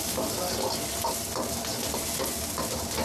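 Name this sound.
stir-frying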